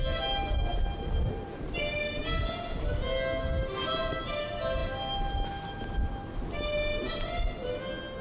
Harmonica player in a pedestrian passage underground at trainstation.
Lenzburg, Switzerland